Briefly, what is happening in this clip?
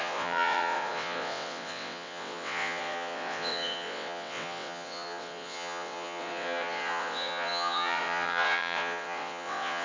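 Indoor high school basketball game: voices of players and spectators chattering and calling out over a basketball bouncing on the hardwood floor, echoing in the gym.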